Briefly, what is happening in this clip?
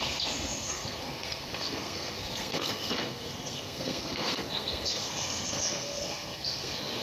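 Small birds chirping over and over in the background, with a few sharp clicks and knocks from a metal bicycle being handled.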